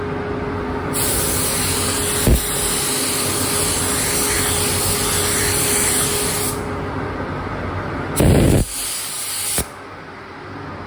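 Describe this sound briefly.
Spray gun hissing as it lays clear coat in long passes.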